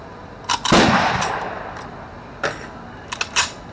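Metallic clicks and clacks of an SKS rifle being loaded from a stripper clip, the rounds pressed into its magazine. About a second in there is one loud bang that rings out briefly, and several sharper clicks follow near the end.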